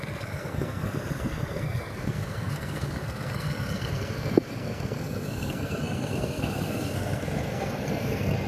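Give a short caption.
A small engine running steadily, growing slowly louder.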